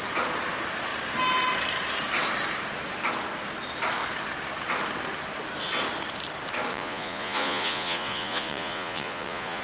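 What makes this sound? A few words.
squirrel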